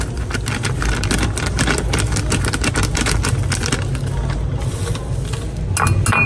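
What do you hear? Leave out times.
Plastic bag crinkling as pancake mix is poured from it into a glass bowl.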